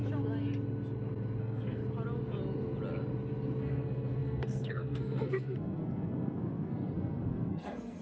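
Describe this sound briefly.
Steady low drone of a jet airliner's engines heard inside the passenger cabin.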